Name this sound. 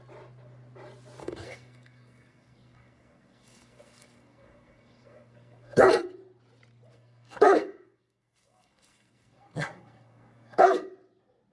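dog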